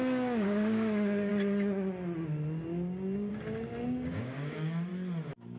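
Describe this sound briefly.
Rally car engines at full effort, a series of clips. Cars accelerate through a hairpin with the revs rising and falling at each gear change.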